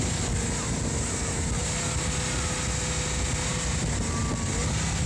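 Jet boat running flat out while towing a water tube: a steady engine and jet drone with a held whine, over the rush of the wake.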